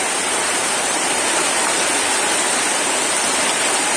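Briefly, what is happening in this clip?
Steady hiss of rain.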